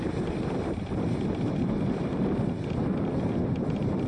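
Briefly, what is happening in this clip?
Versatile 290 tractor running steadily as it pulls a corn planter across the field, with wind buffeting the microphone.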